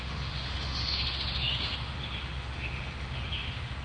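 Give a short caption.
Wild birds chirping and calling outdoors: many short, high notes from several birds throughout, over a steady low hum and a soft background hiss.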